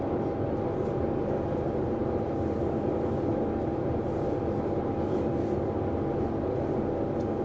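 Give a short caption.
Diesel railcar's engine idling while the train stands at a station.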